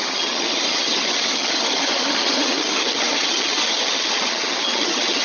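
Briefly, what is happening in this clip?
Thameslink Class 700 electric multiple unit running alongside the platform: a steady rush of wheels on rail.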